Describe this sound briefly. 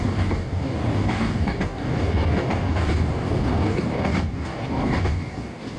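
A long container freight train rolls past close by: a steady rumble, with wheels clacking rhythmically over the rail joints.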